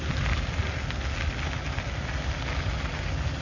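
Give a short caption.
Wind buffeting a phone microphone during a bicycle ride on a dirt track: a steady, uneven low rumble, with a light crackle and rattle from the tyres and bike over the gravel.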